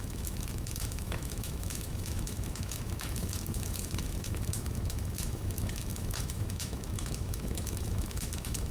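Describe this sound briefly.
Wood fire crackling: a steady low rumble with frequent, irregular sharp pops and snaps.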